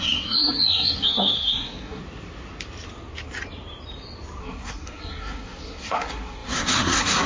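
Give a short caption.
Small fine-toothed hand saw cutting a slot down into the top end of a hard ebony axe handle, the kerf for the wedge, in quick back-and-forth strokes. The sawing comes in two runs.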